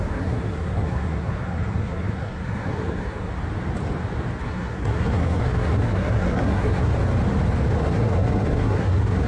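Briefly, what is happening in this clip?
Steady low rumble of road traffic on the highway bridge overhead.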